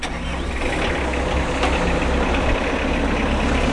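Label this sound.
skid steer engine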